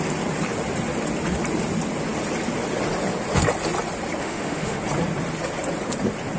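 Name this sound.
water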